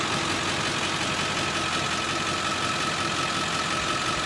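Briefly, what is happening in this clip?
A motor vehicle engine running steadily at idle.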